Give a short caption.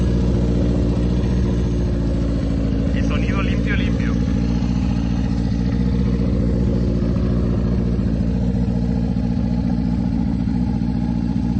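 A 1977 Honda CB400 Four's air-cooled inline-four engine idling steadily, started warm without the choke.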